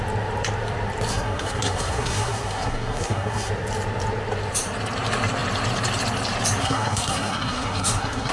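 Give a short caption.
Cooking sounds at a stainless steel pot: sake poured from a bottle over the ingredients, and chopsticks clicking and scraping against the pot as everything is mixed.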